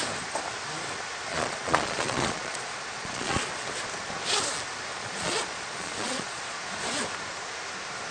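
A zipper being pulled in short strokes, about one a second, with canvas rustling, as a canvas extension wall is zipped onto an air-tent shelter.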